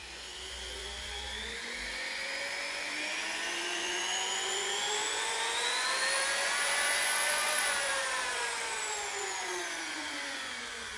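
Parkside PFBS 160 B2 rotary multi-tool running without load, its high motor whine rising in pitch and getting louder as the speed is turned up to maximum about seven seconds in, then falling and fading out as it is turned down and runs down near the end. The tool is rated for 10,000 to 40,000 rpm across its speed settings.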